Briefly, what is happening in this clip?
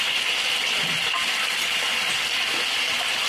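Stir-fried vegetables sizzling steadily in hot olive oil in a pan, the flame off and the food cooking in the pan's own heat.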